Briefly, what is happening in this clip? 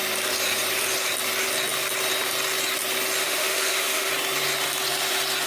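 Electric hand mixer running steadily at one speed, its beaters whipping cream in a bowl, with a steady motor hum and whirring.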